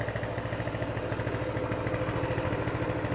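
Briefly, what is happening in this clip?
Coleman CT200 mini bike's single-cylinder engine idling steadily at about 1600 rpm with the throttle return spring removed. At this idle the centrifugal clutch stays disengaged.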